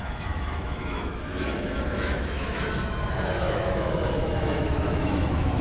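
Twin-engine jet airliner climbing out after takeoff and passing overhead: steady jet engine noise that grows gradually louder, with a whine that slides down in pitch as the plane goes over.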